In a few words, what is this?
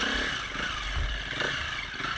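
motorcycle engine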